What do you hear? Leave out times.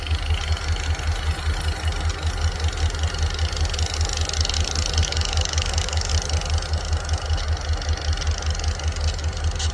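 Boise Valley Railroad diesel locomotives running.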